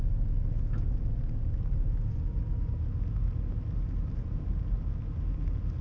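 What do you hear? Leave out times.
Bavaria 40 sailboat's inboard diesel engine running at low speed while motoring into harbour, a steady low rumble.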